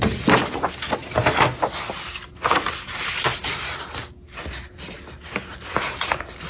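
A large sheet of paper rustling and crackling as it is folded in half and pressed flat on a tabletop, with many short sharp creasing sounds.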